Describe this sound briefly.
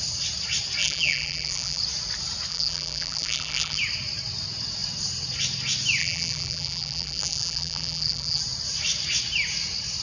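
Forest ambience.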